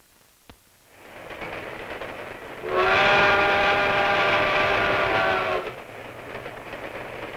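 A train's rumble builds up, and then a steam locomotive's whistle sounds one long, steady, chorded blast of about three seconds. As the blast ends, the running noise of the train carries on and fades away.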